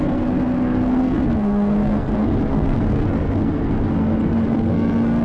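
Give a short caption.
Onboard sound of a rally car driven flat out on a gravel stage: the engine runs loud at high revs, its note climbing and dropping sharply several times as the driver shifts gears and lifts for corners, over constant road and gravel noise.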